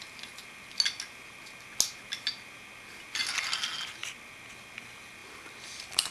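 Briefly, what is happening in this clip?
Scattered clicks and knocks of small wooden and plastic toy train pieces being handled and bumped together.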